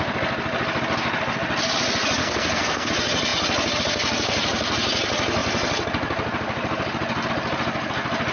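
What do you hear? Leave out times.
A homemade engine-driven table circular saw running continuously, its blade ripping through old trembesi (rain tree) wood. The harsh cutting noise rises over the steady engine drone during cuts and falls back between passes.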